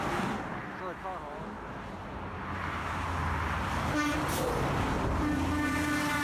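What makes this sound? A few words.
truck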